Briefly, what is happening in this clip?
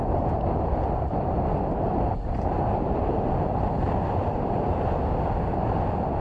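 Steady wind rush on the action-camera microphone of a mountain bike riding fast down a wet dirt trail, with the rumble of tyres and bike underneath. The noise dips briefly a few times.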